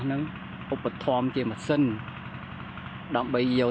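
A man speaking Khmer in short phrases, over the steady low hum of a small engine running.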